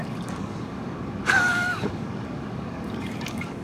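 Rosé wine trickling and dripping into a wine glass as a pour from the bottle finishes. About one and a half seconds in there is a brief, louder sound with a steady pitch that drops off after half a second.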